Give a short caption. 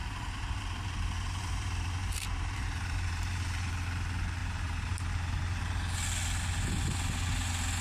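A heavy engine idling with a steady, deep low rumble.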